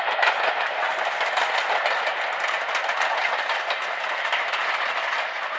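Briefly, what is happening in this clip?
Steam-hauled train, Ivatt 2MT locomotive and carriages, running past.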